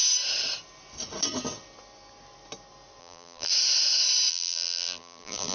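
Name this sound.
laser welder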